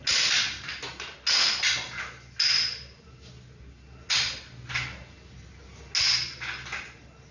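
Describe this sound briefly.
Wooden lever-action rubber band gun, a Winchester replica, being cocked and fired repeatedly.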